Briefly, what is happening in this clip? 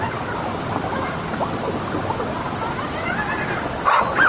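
Radio-controlled scale crawler trucks working through mud and water.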